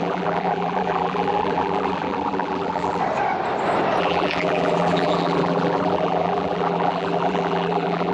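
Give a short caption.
Go-kart engine running, its pitch rising and falling.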